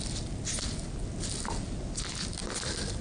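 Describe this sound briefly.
Gloved hands in exam gloves faintly rustling and crinkling close to the microphone, with a few soft, scattered crackles.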